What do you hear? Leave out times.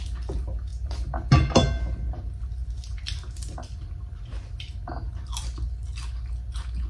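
Close-up chewing and biting of roasted meat eaten by hand, with repeated small crunches and wet smacks.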